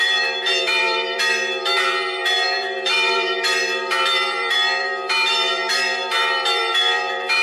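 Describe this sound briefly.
Three church bells of an Orthodox belfry, the largest about 258 kg and tuned near B-flat.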